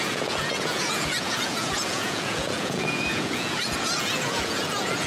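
Steady roar of the falling water at Niagara Falls, with a crowd of onlookers chattering and calling out over it and dull low thumps about every two-thirds of a second.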